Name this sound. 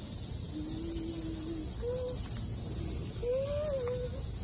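insects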